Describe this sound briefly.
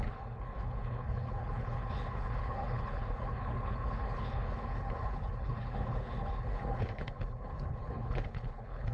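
Wind buffeting the microphone of a camera on a racing bicycle at speed, over a steady rumble of tyres on pavement, with a faint steady hum and frequent small clicks and knocks.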